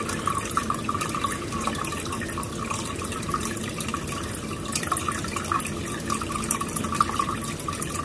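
Aquarium filter water trickling and splashing steadily into the tank, with many small irregular drips and splashes.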